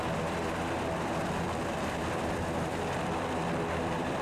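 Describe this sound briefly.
Sikorsky S-92 helicopter turning its rotors on the ground, with a loud, steady running sound from its twin turboshaft engines and main rotor.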